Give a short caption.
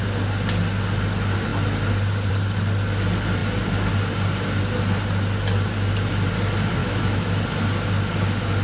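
Miele EurostarSC dishwasher running its prewash: a steady low hum under an even hiss of water, with a few faint ticks.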